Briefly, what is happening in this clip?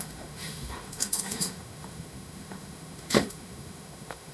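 Yellow Labrador retriever moving about, its metal collar tags clinking.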